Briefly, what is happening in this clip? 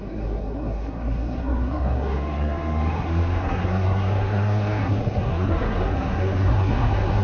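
Kawasaki Ninja 250 FI parallel-twin engine accelerating.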